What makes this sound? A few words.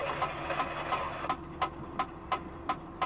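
truck engine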